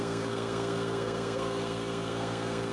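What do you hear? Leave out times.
A steady motor drone made of several even tones.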